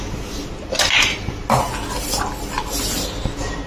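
Metal spoon clinking against a stainless steel saucepan of soup: a few sharp knocks about a second in, then one more shortly after.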